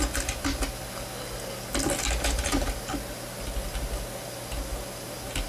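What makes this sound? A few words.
keyboard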